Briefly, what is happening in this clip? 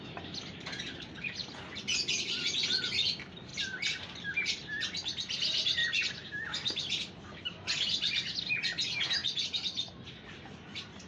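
A flock of small aviary finches chirping and twittering continuously, swelling into louder waves of chatter several times.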